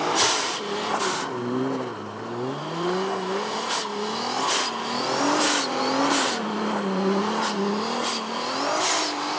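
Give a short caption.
Nissan GT-R R35's tuned twin-turbo V6 revving hard as the car slides round in donuts in deep snow.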